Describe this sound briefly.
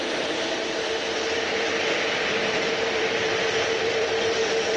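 Jet airliner engines running.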